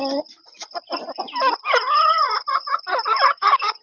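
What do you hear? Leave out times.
Domestic chickens clucking and calling in repeated bursts, with a rooster crowing among them, over a steady high-pitched whine.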